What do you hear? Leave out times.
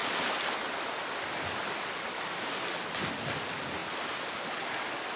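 Steady wash of sea surface water, broken by a few sharp splashes as mobula rays leap and slap back onto the water.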